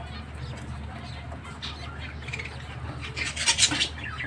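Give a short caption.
Small cage finches chirping and twittering now and then over a low steady hum.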